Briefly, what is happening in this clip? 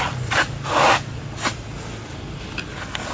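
A low, steady engine-like hum.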